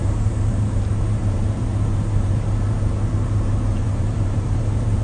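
Steady low hum of a car heard from inside the cabin.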